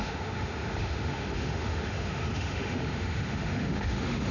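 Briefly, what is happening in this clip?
Steam-hauled passenger coaches rolling past close by, their wheels clattering over the rail joints.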